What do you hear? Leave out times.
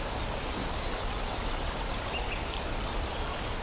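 A small rocky stream running steadily.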